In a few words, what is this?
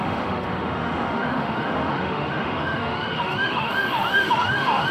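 siren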